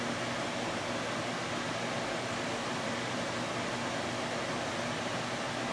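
Steady rushing hiss of a lampworking bench torch's flame as glass is melted in it, with a faint low hum beneath.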